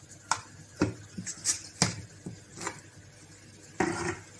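Knocks and clicks of a stainless steel mixer-grinder jar being handled and fitted onto its base, a few separate taps about a second apart, then a longer rattle near the end. The motor is not running.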